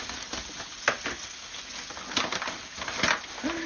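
A clear plastic bag and a brown paper bag being handled and pulled open, crinkling and rustling in irregular sharp crackles, the loudest about three seconds in.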